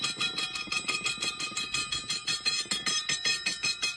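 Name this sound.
woodpecker toy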